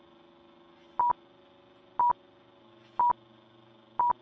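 Film-leader countdown beeps: four short beeps of one high tone, one a second, each starting and ending with a click, over a faint steady hum and hiss.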